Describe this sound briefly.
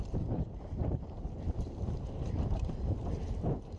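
Kona Operator downhill mountain bike descending a dirt trail at speed: wind buffeting the microphone and a steady rumble of tyres on dirt, with frequent sharp rattles and knocks from the bike over bumps.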